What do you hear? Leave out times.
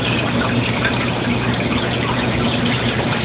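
Aquarium water trickling and bubbling steadily, with a low steady hum under it.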